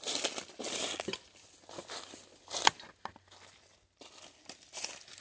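Dry leaves and brush rustling and crackling as a person pushes on foot through forest undergrowth, with irregular footfalls and one sharp crack a little past the middle.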